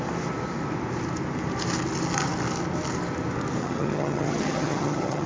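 Indoor bus-station hall ambience: a steady low hum, with scattered light rustles and clicks from the phone being handled and moved.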